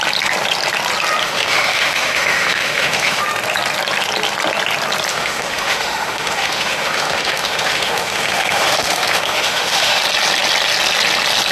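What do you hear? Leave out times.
Round patties shallow-frying in bubbling oil in a dark pan, a steady sizzle with fine crackling.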